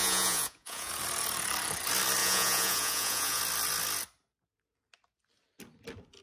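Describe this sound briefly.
A power tool spinning out the oil cooler bolts on a BMW N55 engine.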